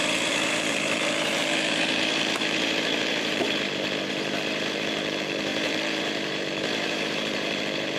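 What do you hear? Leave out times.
Two-stroke chainsaw revving high, dropping back briefly and revving again.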